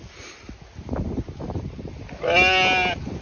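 A Zwartbles ewe bleats once, a single wavering call under a second long, about two seconds in, after a stretch of soft shuffling and rustling.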